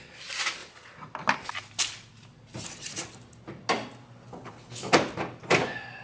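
Plastic push-in clips being pried out of a 2007 Honda Civic's plastic front shroud with diagonal cutters, and the panel being worked loose: a string of irregular clicks and knocks.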